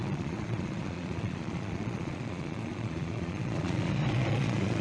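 Motorcycle engine idling in stopped city traffic with a steady, rough low hum, growing louder about four seconds in.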